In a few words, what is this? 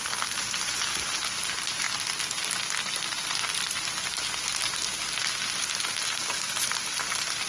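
frying food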